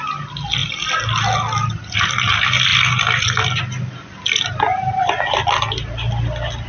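Milk pouring from a small plastic cup into a plastic blender jar over chopped mango, a faint splashing trickle. A few light clicks and knocks follow in the second half.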